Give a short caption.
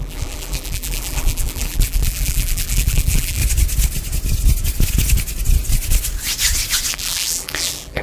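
A man whispering close to the microphone, crisp consonants and breaths, with no voiced speech.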